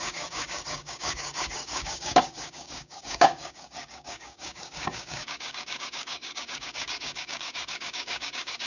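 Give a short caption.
Hand grater scraping in quick, even strokes as fruit is grated.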